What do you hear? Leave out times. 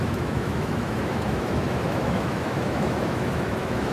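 Recorded rain and thunder played over a theatre's sound system: a steady hiss of heavy rain.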